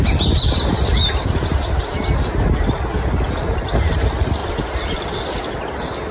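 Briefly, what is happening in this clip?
Small finches at a seed feeder giving scattered short high chirps and twitters.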